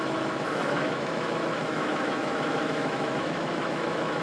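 Tractor engine running steadily at an even speed while it powers the hydraulics that cycle the top-link cylinder.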